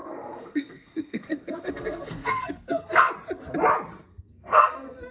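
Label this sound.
dog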